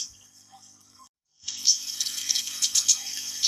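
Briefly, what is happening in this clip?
Crimson sunbird (kolibri ninja) singing busily.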